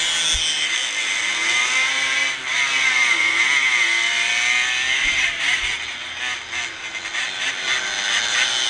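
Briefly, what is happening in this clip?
Onboard sound of a vintage motocross motorcycle racing: its engine revs up and drops back again and again as the rider accelerates, shifts and slows for turns. Other race bikes are running close ahead.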